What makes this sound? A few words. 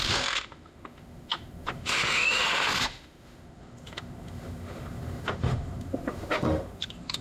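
impact wrench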